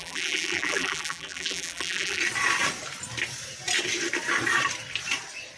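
Metal ladle stirring and scraping mutton gravy in a clay pot, in repeated short swishes.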